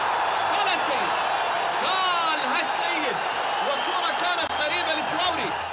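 Football stadium crowd noise: a dense roar of many voices, with individual shouts and calls rising and falling above it as an attack nears the goal.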